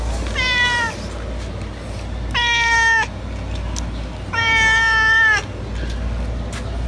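Domestic cat meowing three times, a second or two apart: a short meow, then two longer, louder ones, each dropping slightly in pitch at its end. A steady low hum runs underneath.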